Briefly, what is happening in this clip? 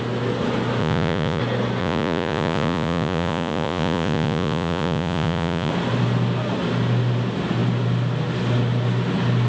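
Grape crusher-destemmer and its must pump running, a loud steady machine hum with a low throb, pushing crushed grapes and juice through the hose.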